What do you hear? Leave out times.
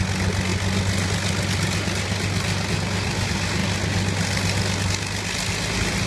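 Avro Lancaster's Rolls-Royce Merlin V12 piston engines running steadily just after start-up: a loud, even, low drone.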